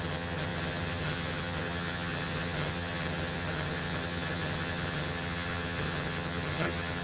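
Mitsubishi eK Sport's small turbocharged engine idling steadily with the air conditioning on, the radiator's electric fan running alongside.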